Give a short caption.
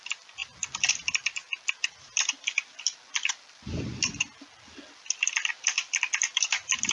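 Typing on a computer keyboard: quick key clicks in irregular bursts with short pauses between. A few soft low thumps sound now and then among the keystrokes.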